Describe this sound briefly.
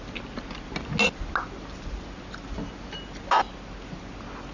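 Wooden chopsticks clinking against ceramic plates and a small dish.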